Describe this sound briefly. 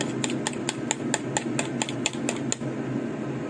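A fork whisking beaten eggs in a bowl, making rapid clicks, over a steady low hum.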